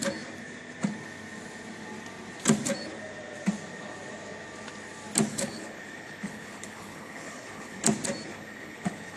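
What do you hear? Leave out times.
Sheet feeder, conveyor belt and SAVEMA SVM 32I thermal transfer printer running a paper job.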